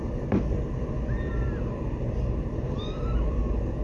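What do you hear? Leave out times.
Three-week-old kittens mewing.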